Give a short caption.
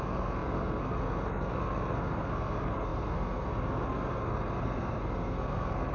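Semi-truck's diesel engine and road noise heard inside the cab, a steady drone as the truck drives slowly in heavy traffic.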